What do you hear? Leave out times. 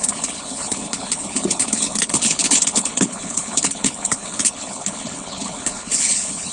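Open wood fire burning under a wok of simmering curry.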